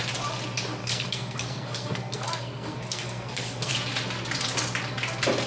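Scattered light clicks and rustles of a small pack of paint colours being handled, over a steady low hum.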